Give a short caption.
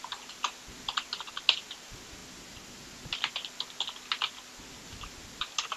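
Computer keyboard typing in three short bursts of keystrokes with pauses between.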